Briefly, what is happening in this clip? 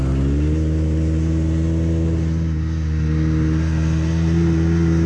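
Yamaha Bravo BR250 snowmobile's single-cylinder two-stroke engine under way, revving up and down with the throttle.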